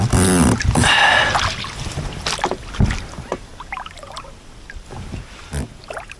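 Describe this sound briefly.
Small rowboat being handled on the water: scattered knocks against the hull and sloshing.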